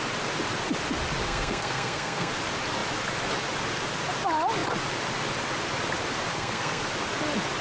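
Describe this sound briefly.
Shallow rocky stream flowing steadily over stones, with short snatches of voices now and then.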